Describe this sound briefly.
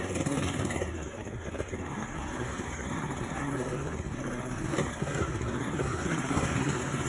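Coleman CT200U-EX mini bike's 196cc single-cylinder four-stroke engine running while being ridden over rough dirt, the engine note rising and falling with the throttle.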